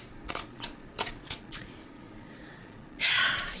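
Tarot cards being handled on a table: a run of about half a dozen light, sharp clicks and taps of card stock over the first two seconds, then a short, louder rush of noise near the end.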